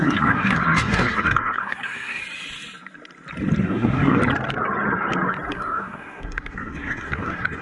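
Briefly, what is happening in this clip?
Scuba diver breathing through a regulator underwater: short hissing inhalations alternating with longer bubbling, gurgling exhalations, several breath cycles over the stretch.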